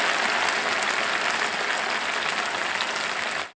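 Ribbonfish and brinjal curry in mustard paste sizzling and bubbling in a frying pan, a steady hiss that eases slightly and cuts off near the end. The oil has separated and floated to the top, the sign that the curry is cooked through.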